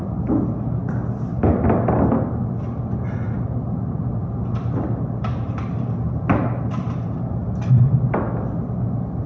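Bowls, a spoon and glasses knocking and clinking on a countertop as pie is served from a foil pie plate into small bowls: a series of separate knocks, the loudest about one and a half seconds in and again near the end, over a steady low hum.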